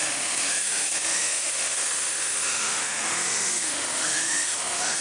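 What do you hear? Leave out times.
Cub Cadet string trimmer running while cutting grass, its pitch rising and falling again and again as the throttle is worked.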